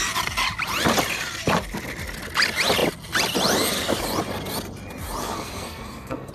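Arrma Kraton 6S BLX RC monster truck's brushless motor whining up and down in pitch as it is throttled on and off repeatedly, with tyres scrabbling over loose dirt. It is loudest in the first few seconds and fades as the truck drives away.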